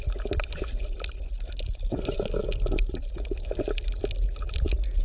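Underwater bubbling and gurgling, with many small crackling clicks and short popping blips over a steady low rumble.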